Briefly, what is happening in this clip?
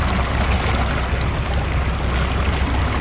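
Log campfire burning.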